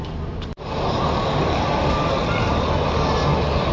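Loud, steady din of a busy indoor play centre, a dense wash of crowd voices and machine noise. It drops out for an instant under a second in, then comes back fuller.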